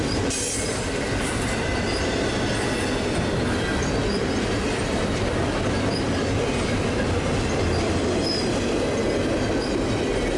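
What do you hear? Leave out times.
Double-stack intermodal container train rolling past at close range: a steady rumble and clatter of steel wheels on the rails.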